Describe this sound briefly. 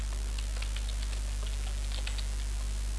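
Typing on a computer keyboard in quick runs of keystrokes.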